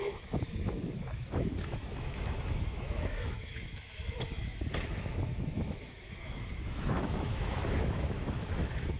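Wind rushing over an action camera's microphone as a mountain bike rolls fast down a wooden roll-in ramp and across wooden planks toward a dirt jump, with scattered sharp knocks and rattles from the tyres and bike over the boards.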